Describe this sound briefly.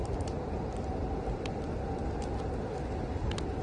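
Snowstorm wind blowing as a steady low rumble.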